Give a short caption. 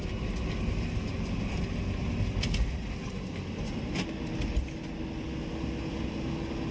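Hyundai GRX diesel engine idling steadily, with a rapid faint beeping, running freshly fitted injector nozzle tips.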